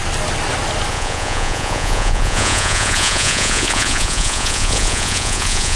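Pickup truck's engine running at a boat ramp under a steady rush of water and wind noise. A little under two and a half seconds in, the rush turns louder and brighter as the wet aluminium boat trailer comes out of the water, with water splashing and streaming off it.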